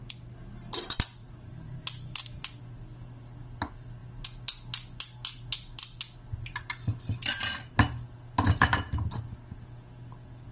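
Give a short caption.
Metal garlic press and kitchen knife clicking, clinking and scraping as garlic cloves are crushed and the pressed garlic is scraped off. The sharp, irregular clicks come in runs, over a faint steady low hum.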